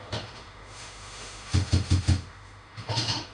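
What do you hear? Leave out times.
Off-camera kitchen knocks and clatter.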